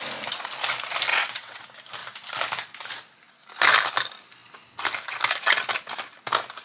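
Hands handling paper and plastic packaging on a desk: crinkling and rustling in about five short bursts, with small clicks and taps.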